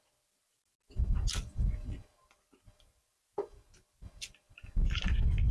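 Close-miked eating sounds: mouth smacks and chewing of grilled tuna jowl with a few sharp clicks. About a second before the end come loud low gulps as a drink is swallowed from a glass.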